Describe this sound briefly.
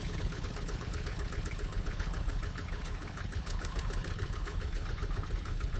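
Diesel engine of a two-wheel Cambodian farm tractor chugging steadily as it pulls a loaded trailer, a fast, even run of firing beats.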